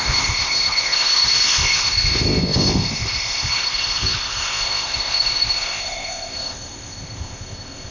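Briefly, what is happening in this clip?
Open freight wagons of a shunting train rolling slowly past, with a steady high-pitched squeal from the wheels over the rumble of the running gear.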